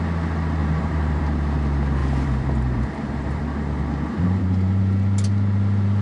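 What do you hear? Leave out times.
2006 Lexus IS250's 2.5-litre V6 heard through a Greddy SE catback exhaust while driving, close to the tailpipe, over wind and tyre noise.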